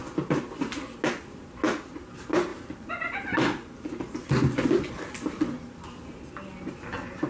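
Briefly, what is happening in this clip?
Cardboard toy box and its plastic packaging being handled and worked open by hand: irregular sharp clicks, taps and crackles, a dozen or so across the stretch, with short pauses between.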